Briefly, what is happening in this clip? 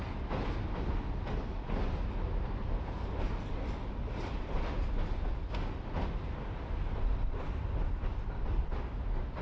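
Freight train's covered hopper cars rolling across a steel girder bridge: a steady rumble with irregular clacks and clicks from the wheels on the rail joints, as the last cars pass.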